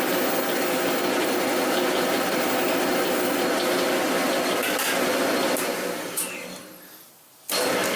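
Metal lathe running with a steady drone from its spindle and gearing. There is a sharp click about five seconds in. The sound then fades almost to silence and cuts back in abruptly near the end.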